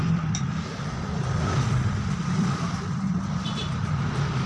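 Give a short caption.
Electric hair clipper buzzing steadily as it cuts short hair on the side of the head.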